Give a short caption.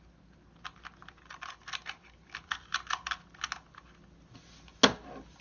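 Plastic 2x2 Rubik's cube being turned rapidly by hand.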